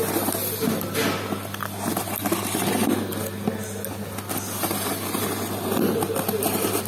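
Scissors and fingers working at plastic packing tape on a cardboard box: light scraping, crinkling and small taps, with two sharp knocks about two and a half and five and a half seconds in, over a steady low hum.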